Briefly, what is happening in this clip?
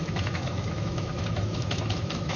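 Fingers tapping a foil seasoning sachet to shake powder and flakes onto noodles in a steel pan.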